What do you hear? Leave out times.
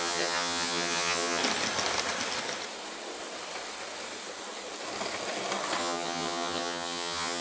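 Model railway train running along the track.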